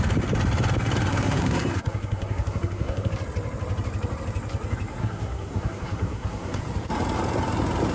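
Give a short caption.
Tricycle's motorcycle engine running on the move, with road and wind noise.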